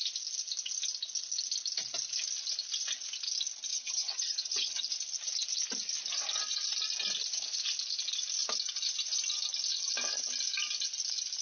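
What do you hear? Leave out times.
Luffa (patola) fritters deep-frying in hot oil in a metal wok.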